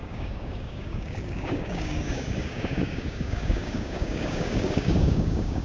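Wind buffeting the microphone, a steady loud rumble with irregular thumps, over sea water washing among shore rocks.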